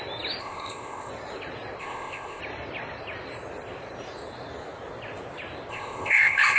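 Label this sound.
junglefowl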